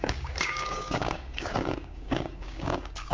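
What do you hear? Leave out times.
Close-miked crinkling and crackling of clear wrapping being handled and peeled off red, bead-filled jelly sweets: dense, irregular, sharp clicks throughout.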